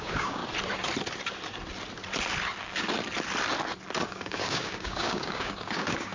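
Skis and ski boots scraping and knocking on hard-packed groomed snow, with irregular sharp knocks and clicks over a low rumble.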